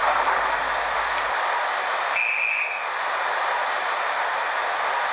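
Steam-locomotive sound file from a Hornby HM7000 sound decoder, played through a small baby boomer speaker: a steady hiss of steam, with one short whistle toot about two seconds in.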